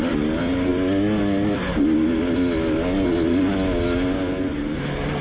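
Enduro dirt bike engine revving up and down repeatedly under the throttle, settling into a steadier, lower note near the end.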